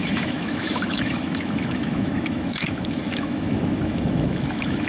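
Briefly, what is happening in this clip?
Strong wind buffeting the microphone, a steady low rumble, with a few sharp clicks and ticks.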